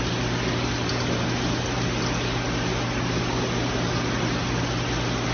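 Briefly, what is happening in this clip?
Steady low hum of an aquarium pump running, with an even hiss of air and water over it.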